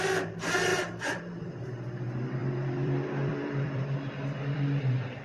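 Three short harsh screeches in the first second and a half, then an engine running with uneven revving, its low hum swelling and easing several times before dropping away near the end.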